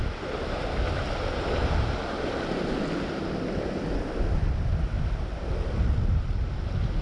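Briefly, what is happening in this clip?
Strong gusting wind buffeting the microphone over waves washing in and breaking against shoreline rocks.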